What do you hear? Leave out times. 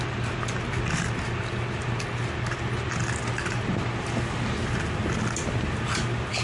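Poodle chewing raw cucumber: faint, irregular wet crunches and clicks of its teeth biting through the cucumber.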